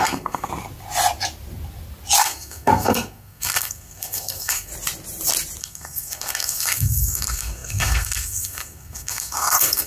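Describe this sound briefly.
Hands squeezing, pressing and poking glossy slime loaded with sequins, beads and foam pieces in a glass tray: irregular short squishes and clicks with quiet gaps between them, the louder ones when a lump of green slime is squeezed and pressed in.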